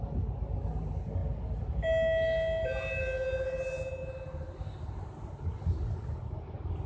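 Two-note descending 'ding-dong' chime of a bus stop-request bell about two seconds in, ringing out over about two seconds. Under it is the steady low rumble of the MAN double-deck bus's engine and tyres on the move.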